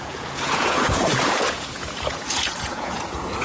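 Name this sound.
waves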